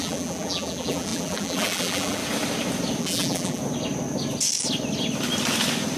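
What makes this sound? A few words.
outdoor ambience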